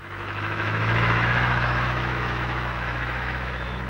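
An engine running steadily, a low hum with a hiss over it, swelling in over the first second and easing off a little toward the end.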